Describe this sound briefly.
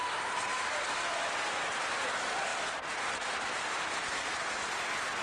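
Large concert audience applauding steadily.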